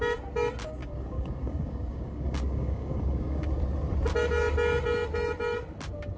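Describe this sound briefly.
Aftermarket horn on a Hero XPulse 200 4V motorcycle sounded in quick repeated beeps, in two bursts.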